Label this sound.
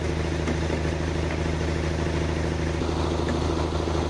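sawmill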